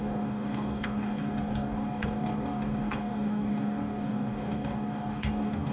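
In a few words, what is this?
keyboard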